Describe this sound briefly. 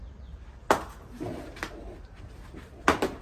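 Crusty baguettes whacked over a man's head.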